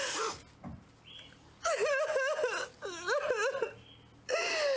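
A woman wailing and sobbing in long, high, wavering cries, four bursts with short breaks between them.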